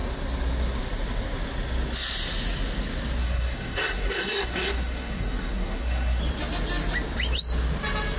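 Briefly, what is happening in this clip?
City buses driving through a roundabout with engines rumbling steadily.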